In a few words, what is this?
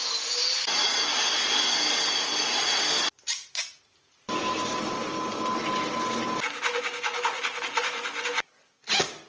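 power tools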